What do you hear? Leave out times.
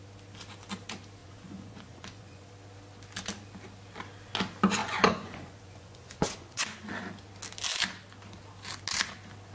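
Sharp kitchen knife cutting and snapping through the shell of a boiled king crab leg on a plastic cutting board.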